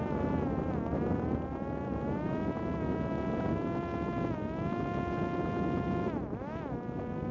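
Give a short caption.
Parrot Disco fixed-wing drone's electric motor and propeller running in flight: a buzzing whine that keeps rising and falling in pitch.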